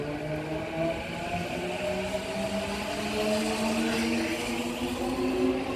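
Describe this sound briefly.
JR East E233 series 2000-subseries electric commuter train pulling away and accelerating past.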